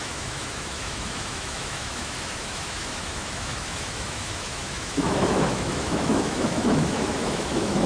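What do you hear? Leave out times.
Steady rain hiss.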